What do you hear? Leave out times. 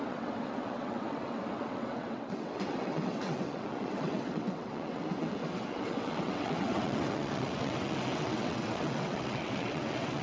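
Shinkansen bullet train passing through the station at speed without stopping.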